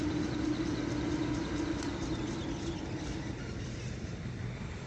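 Electric motor hum from the Clausing-Colchester lathe's controls being run, with a switch click at the start and a panel button click about two seconds in. The hum fades away about a second after the second click, as the motor shuts down.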